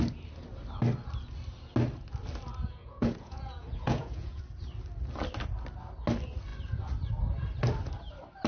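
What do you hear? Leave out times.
Large knife chopping into a jackfruit to take off its skin.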